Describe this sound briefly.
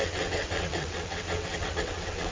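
Fine steel nib of a Waterman Allure Deluxe fountain pen writing on Rhodia dot-pad paper: a run of short, irregular scratching strokes as letters are formed, over a low steady hum.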